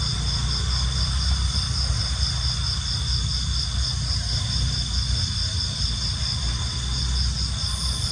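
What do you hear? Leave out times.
Night insects calling in a dense chorus: a steady high-pitched trilling with a fast, even pulse, over a low rumble.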